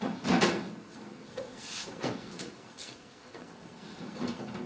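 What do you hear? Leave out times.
A metal frame being fitted onto the top edges of the glass panels of a collapsible glass terrarium: a series of irregular knocks, clicks and light scrapes of metal against glass.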